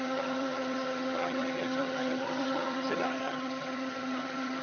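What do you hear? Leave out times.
A loud, steady machine hum: one low note with a regular pulse and a row of higher overtones above it, running without a break.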